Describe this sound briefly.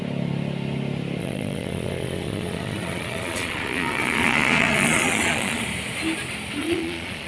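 Siamang gibbons calling.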